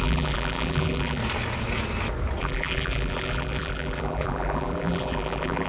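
Batter-coated spinach leaves deep-frying in oil in a pan: a faint, steady sizzle with a few small crackles.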